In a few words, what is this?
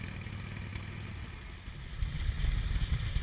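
motorcycle engine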